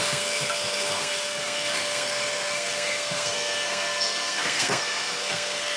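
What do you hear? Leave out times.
Several robot vacuums running together on a wooden floor: a steady whir of their fans and brushes with a steady whine above it. There are occasional sharp knocks and brief bursts of higher hiss.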